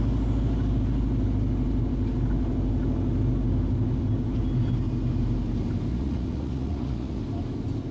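Volkswagen Golf GTI Edition 35's turbocharged four-cylinder engine running steadily at low revs, heard from inside the cabin as the car rolls slowly along. It eases off a little about two-thirds of the way through.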